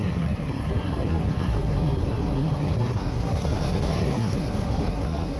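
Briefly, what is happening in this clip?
Ocean surf breaking and washing up a sandy beach: a steady, continuous rush of waves, with wind rumbling on the microphone.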